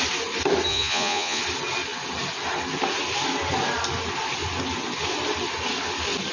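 Cubes of tuna steak sizzling steadily in hot oil and butter in a nonstick wok. In the second half they are tossed and stirred with two plastic spatulas.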